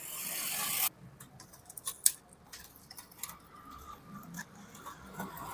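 Hands working on a dot-matrix printer's wiring and a sheet-metal bracket. A rising rustling hiss cuts off suddenly about a second in, followed by scattered clicks and taps of metal parts, with one sharp click a little before the middle.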